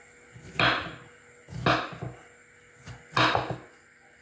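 Knife chopping through a block of tempeh on a wooden cutting board: four cuts at uneven spacing, each a sharp stroke that fades quickly.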